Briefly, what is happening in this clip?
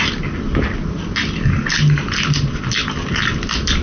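A person chewing and biting food.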